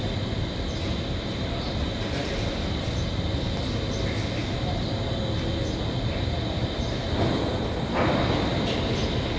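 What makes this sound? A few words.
machinery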